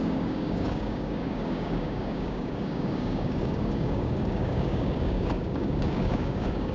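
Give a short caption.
Car driving through city traffic: steady road and engine noise.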